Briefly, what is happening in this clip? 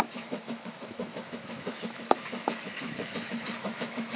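GWR King class four-cylinder 4-6-0 steam locomotive pulling away with a train.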